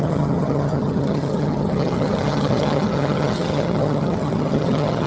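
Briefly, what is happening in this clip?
Rolls-Royce V12 piston engines of a group of Spitfires, some with Griffon engines, running together in a loud, steady drone.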